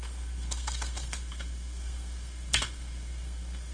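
Typing on a computer keyboard: a quick run of keystrokes about a second in, then one louder click near the three-second mark, over a steady low hum.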